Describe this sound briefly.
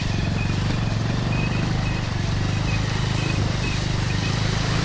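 Motorcycle engine running as the bike rides along.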